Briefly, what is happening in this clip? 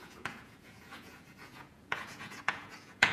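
Chalk writing on a blackboard: a series of sharp taps and short scratchy strokes as words are chalked up.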